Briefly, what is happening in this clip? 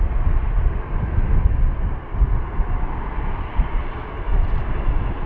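Airbus A380's four jet engines running loud.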